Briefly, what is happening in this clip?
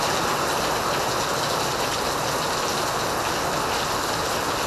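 Heavy rain pouring down: a steady, even rush of downpour noise.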